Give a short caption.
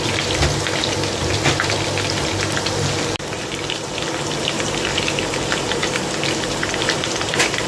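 Marinated chicken pieces frying in hot oil in a pot: a steady sizzle with frequent crackles and pops, stirred now and then with a wooden spatula.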